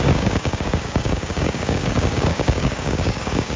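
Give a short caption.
Glass-working machinery.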